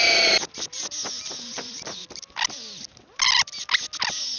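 Cordless drill boring holes into a green hardwood log thought to be ironbark. It runs steadily and stops about half a second in, then the trigger is squeezed in a few short bursts, with gliding squeaky tones in between.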